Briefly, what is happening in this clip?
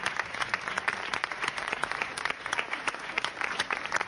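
Theatre audience applauding, a dense, even clapping that holds steady.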